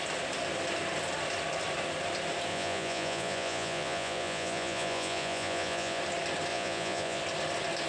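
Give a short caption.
Steady rainfall: a dense, even patter of many small drops.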